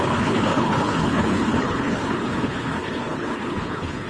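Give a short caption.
Low-floor electric tram approaching, passing close and running away: wheels on the rails with a steady low hum and a faint electric whine that glides in pitch.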